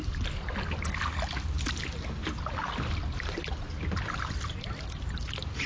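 Flowing stream water trickling and splashing around a small craft drifting on the current, with scattered small splashes over a low steady rumble and a brief louder burst near the end.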